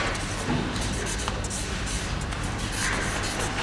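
Felt-tip marker writing on flip-chart paper: faint strokes of the pen tip on the paper as words are written.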